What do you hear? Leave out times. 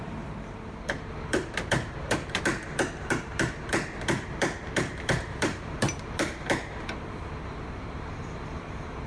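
Hammer beating out the crash-bent entry door frame of a Marcopolo Viaggio 1050 bus, straightening the dents.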